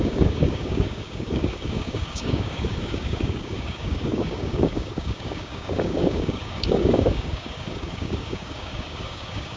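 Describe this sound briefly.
Wind buffeting a phone's microphone held out of a moving car's open window, a gusty rumble that swells and eases, over the car's road noise.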